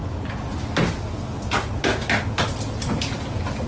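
Irregular sharp clicks and knocks from people moving about and handling things on a tiled floor, about half a dozen, loudest about a second in and again around two seconds in, over a steady low hum.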